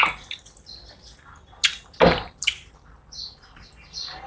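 Wet, sticky eating sounds of rice and fish curry being mixed and eaten by hand from steel plates: scattered squelches and small clicks, with a sharp wet smack a little over two seconds in.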